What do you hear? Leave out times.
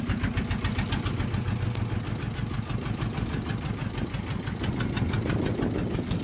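A fishing boat's engine running steadily under way, a low drone with a rapid, even beat.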